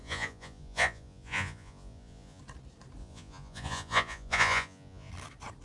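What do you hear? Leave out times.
A metal-tipped tool scraping and digging pressed eyeshadow out of a plastic palette.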